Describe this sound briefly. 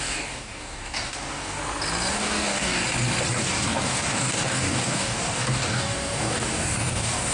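Diesel engines of a Cat crawler dozer and a semi truck working under load as the dozer tows the truck uphill on a strap.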